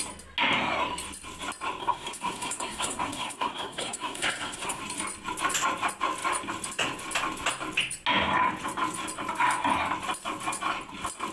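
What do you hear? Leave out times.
A stone grinder (sil-batta) at work: the hand stone is scraped back and forth over the stone slab in a continuous rough scraping, broken by a few short pauses.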